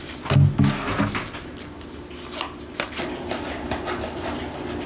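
2018 Topps Heritage baseball cards being flipped and slid through the hands, a faint rustle with a few light clicks as the card stock moves. Two short low vocal sounds come about half a second in.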